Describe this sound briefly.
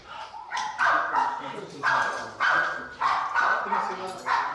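A dog barking repeatedly.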